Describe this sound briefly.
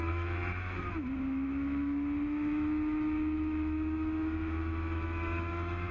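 Onboard sound of a racing motorcycle's engine running hard on track, its pitch sliding slowly down and up with the throttle and jumping abruptly at a few gear changes, over a steady rush of wind and road noise.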